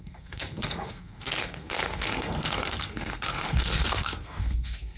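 Plastic wrapping of a 5 Surprise Mini Brands capsule being crinkled and torn open by hand, in a quick run of rustling bursts, with a dull bump about four seconds in.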